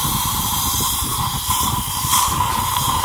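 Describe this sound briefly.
Dental suction tip hissing with a slight whistle as it draws blood and pus from an incised gum abscess.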